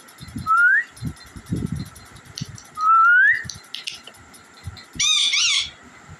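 Parrot whistling: two rising whistles, then a louder, harsher two-note call about five and a half seconds in and a short warbled whistle near the end, with soft low thumps underneath.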